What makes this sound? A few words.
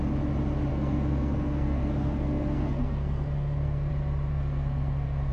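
truck engine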